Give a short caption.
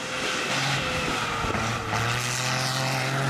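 Hino rally truck's diesel engine pulling hard through soft sand, its pitch stepping up and down with the throttle.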